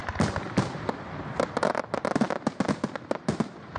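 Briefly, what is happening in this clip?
Aerial fireworks display: shells bursting one after another.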